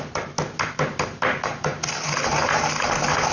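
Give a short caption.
Fennel seeds being crushed with a pestle in a small mortar.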